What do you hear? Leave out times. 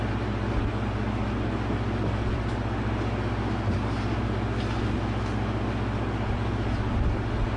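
Steady low electrical hum and hiss of room background noise, with a few soft knocks as plastic model horses are handled and set down on the cloth-covered table.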